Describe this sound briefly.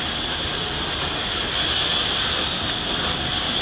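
Loaded grain hopper cars of a freight train rolling past: a steady rush of wheel and rail noise.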